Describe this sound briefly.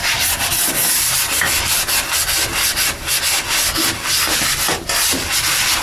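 A soapy kitchen sponge scrubbing glazed tiles and grout, quick repeated back-and-forth rubbing strokes.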